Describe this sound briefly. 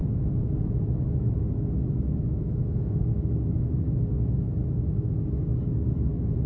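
Cabin noise of an Airbus A330-300 climbing out after takeoff, heard from a window seat over the wing: its Rolls-Royce Trent 700 turbofans at climb power and the airflow make a deep, steady rumble with a steady hum on top.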